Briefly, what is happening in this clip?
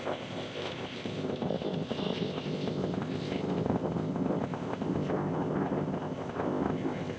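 Caterpillar 320D amphibious excavator on pontoon tracks, its diesel engine running at work.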